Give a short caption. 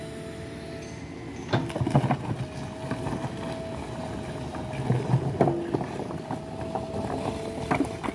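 JCB 3DX backhoe loader's diesel engine running steadily.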